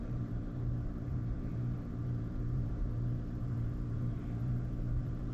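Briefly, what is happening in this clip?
Steady low hum with a faint hiss underneath: background room tone with no distinct events.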